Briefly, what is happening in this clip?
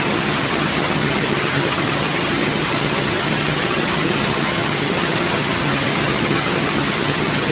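Steady chorus of insects, two unbroken high-pitched trills at different pitches, over a soft even hiss.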